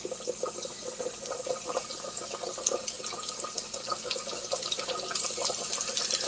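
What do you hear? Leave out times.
Battered chicken deep-frying in hot peanut oil in a stainless steel pot: a steady sizzle full of small crackling pops, starting as the piece goes into the oil.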